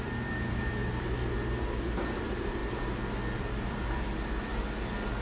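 Steady low mechanical hum of running machinery, with a faint thin whine held above it.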